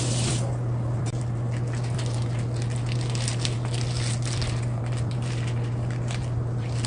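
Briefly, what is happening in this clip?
Thin plastic pouch of basil pesto crinkling and crackling as it is handled and squeezed out.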